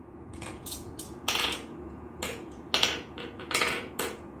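Glass marbles clicking and clinking as they are picked up and dropped one at a time into the pits of a wooden Gurpale (mancala) board. The clicks are light and come at uneven spacing, about ten in all: the sowing of one turn.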